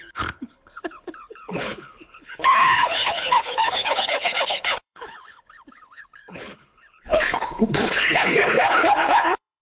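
Bursts of loud human laughter mixed with excited, shrieking voices, in two long loud stretches. The sound cuts off abruptly twice.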